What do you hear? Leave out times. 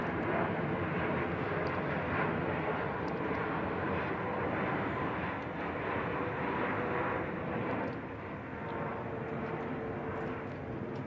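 Boeing 747-8 freighter flying past low overhead.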